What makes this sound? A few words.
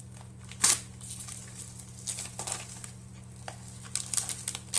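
packaging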